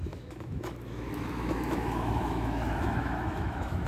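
A car going by on the road: engine and tyre noise that swells from about a second in and holds steady.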